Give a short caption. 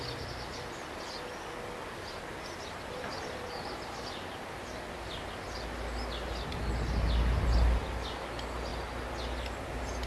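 Garden ambience: small birds chirp at a distance in short, high notes that go on all through.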